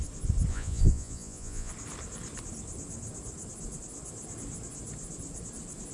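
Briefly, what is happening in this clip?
Insects trilling steadily in a high, fast-pulsing drone.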